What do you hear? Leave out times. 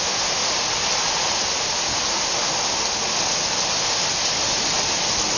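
Heavy rain falling steadily.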